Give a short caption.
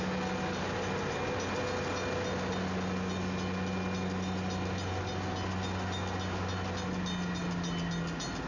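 Diesel locomotive engine running with a steady low drone.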